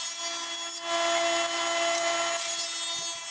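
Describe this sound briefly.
Ridgid table saw running and ripping wood strips, board after board, over a steady motor whine.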